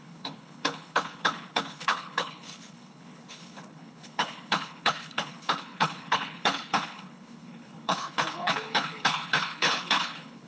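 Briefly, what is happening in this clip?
Hammer blows on the wooden frame of a swing set being reassembled.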